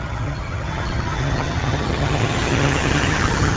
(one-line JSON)
{"title": "Hulksbrug, Angstel, Abcoude, Netherlands - A local corner", "date": "2018-07-03 10:05:00", "description": "Recorded with two DPA 4061's as a binaural setup/format. Traffic passing a small bridge.", "latitude": "52.27", "longitude": "4.97", "altitude": "2", "timezone": "Europe/Amsterdam"}